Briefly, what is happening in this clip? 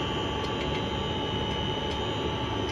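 Double-layer film blowing machine running steadily: an even rush of cooling air from its air-ring blower, with a few steady whining tones over it.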